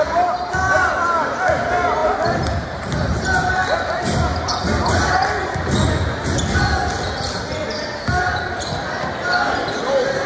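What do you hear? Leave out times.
Basketball being dribbled on a hardwood gym court, its bounces repeating throughout under indistinct voices of players and spectators, all echoing in a large gym.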